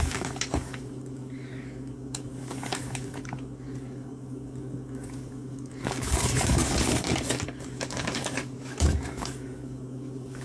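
Plastic MRE meal bags crinkling and rustling as they are lifted and handled in a cardboard box, in short scattered bursts, busiest about six and a half seconds in, over a steady low background hum.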